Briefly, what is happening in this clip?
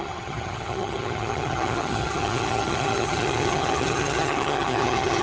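Freightliner Class 70 diesel locomotive, with its GE PowerHaul V16 engine, approaching and passing.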